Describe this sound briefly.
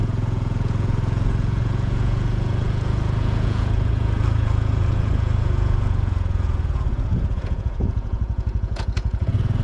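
Honda Super Cub C125's single-cylinder four-stroke engine running under way. Its note rises and falls several times as the bike speeds up and eases off, with a few quieter spells.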